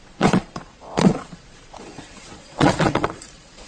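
Knocks and thuds from a hard plastic gun case being opened and handled: a sharp knock about half a second in, a duller thud about a second in, and a quick cluster of knocks near three seconds.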